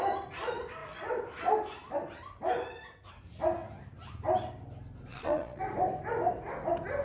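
Rottweiler barking in a quick, steady run of short barks, about three a second: play barking while it is roughhoused.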